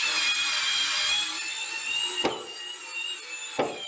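INGCO 4 V cordless screwdriver's motor and gearbox giving a steady high whine as it drives a Phillips screw into wood at its full torque setting, with a knock about two and a half seconds in. The whine weakens after about three seconds and gives way to a few knocks as the screw sinks fully into the wood.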